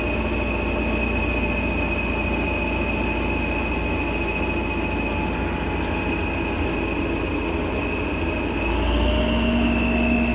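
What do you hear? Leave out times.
Old tractor's engine running steadily under load, towing a trailer brim-full of earth, heard from the driver's seat. A high steady whine runs over much of it, with a few short knocks and rattles.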